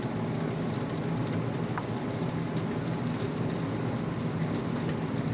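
Wet snow and rain falling steadily, a constant patter with many scattered small drop ticks on leaves, fence and ground, over a steady low rumble.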